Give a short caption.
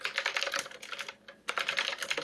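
Qwerkywriter typewriter-style mechanical keyboard being typed on: quick runs of clicking keystrokes broken by short pauses.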